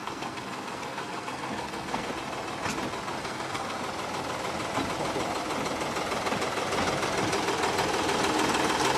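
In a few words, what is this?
diesel locomotive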